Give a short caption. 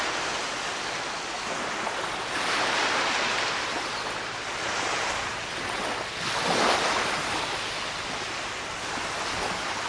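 Small waves breaking on a sandy beach and washing up over the sand at the water's edge.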